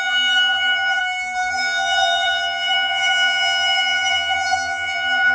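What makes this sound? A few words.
train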